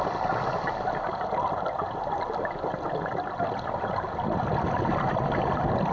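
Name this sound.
underwater bubbles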